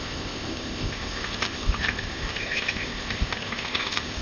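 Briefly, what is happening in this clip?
Kayak paddle strokes in calm water.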